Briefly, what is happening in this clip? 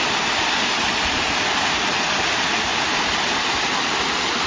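Small waterfall spilling over stepped rock ledges into a pool: a steady, even rush of falling water.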